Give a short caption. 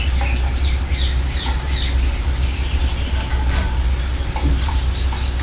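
Canaries chirping and trilling in short, repeated high phrases, over a steady low rumble.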